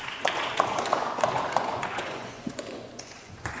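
Scattered applause and sharp taps in a large hall, thinning out as it dies away.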